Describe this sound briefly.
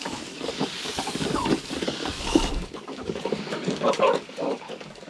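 A flock of chickens and ducks eating scattered wheat and barley, a busy patter of pecking and dabbling beaks on grain and floor.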